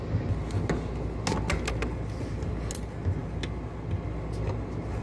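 Scattered small plastic clicks and taps as a plastic pry tool works the retainer clip loose on a car seat's power and airbag wiring connector, the sharpest click about two and a half seconds in.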